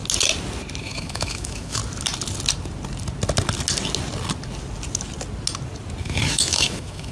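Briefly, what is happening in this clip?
A snap-off utility knife blade cutting shavings from a bar of soap.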